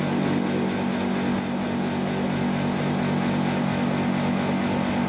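Steady low hum of a split air conditioner's outdoor unit running in heating mode on R410A.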